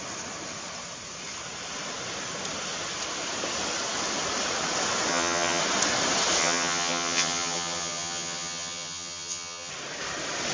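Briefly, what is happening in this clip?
Sea surf washing onto a beach, a steady rush that swells and fades slowly a few times, with a few faint clicks over it.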